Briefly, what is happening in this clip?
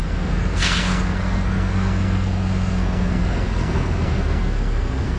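Airport apron passenger bus running, a loud, steady, low engine drone heard from inside the coach.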